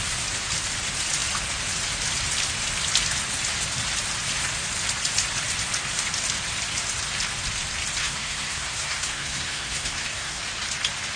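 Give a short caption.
Steady rain falling, a constant hiss dotted with many small drop ticks, with a low rumble underneath.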